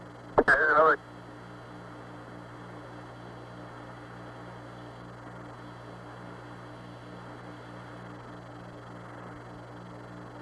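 Open Apollo air-to-ground radio link: steady static hiss with a low, evenly pulsing hum. Less than a second in, a click and a brief, half-second fragment of voice break through.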